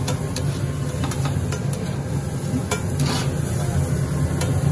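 Chopped vegetables sizzling in oil on a large flat tawa while a metal spatula scrapes and stirs them across the griddle, with irregular sharp clicks of the spatula on the metal over a steady low hum.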